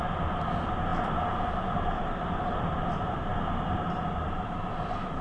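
Steady running noise of a motorcycle ride, with the engine and tyres on wet asphalt blended into one even rumble.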